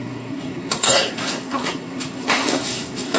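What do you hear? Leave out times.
Flat-pack table parts clattering and clinking as they are pulled out of a large cardboard box, with irregular knocks and bits of cardboard and styrofoam scraping and rustling between them.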